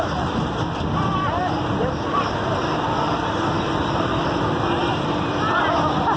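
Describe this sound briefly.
Steady hum of fairground ride machinery, a low drone with a fainter higher tone held through it.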